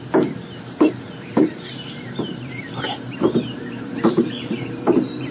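A series of short, dull knocks, a little more than one a second, with faint bird chirps in the background.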